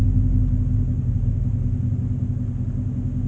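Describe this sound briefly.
Car engine idling, heard from inside the cabin: a steady low rumble that swells and eases slowly in loudness.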